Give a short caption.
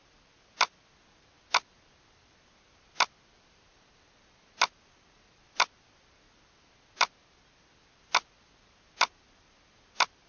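Computer mouse clicks: about seventeen single, sharp clicks at uneven intervals, sometimes in quick pairs, over near silence.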